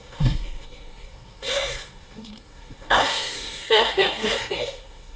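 Breathy, hushed laughter and sharp breaths in a few short bursts, with a dull thump about half a second in.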